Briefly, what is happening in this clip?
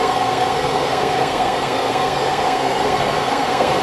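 Graphtec CE5000-60 vinyl cutter running, its motors whining steadily as the tool carriage travels and the rollers feed the transfer sheet.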